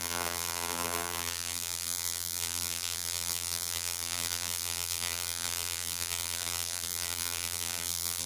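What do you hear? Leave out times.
Dry ice (CO2) blasting gun firing a steady loud hiss of compressed air and dry ice pellets against a truck's undercarriage and suspension, with small surges as the nozzle moves. It is stripping grime to prep the metal for paint and undercoating.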